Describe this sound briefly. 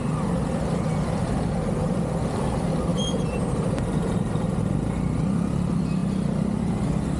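Steady road and engine noise of a motorcycle being ridden, with a few short horn toots from traffic.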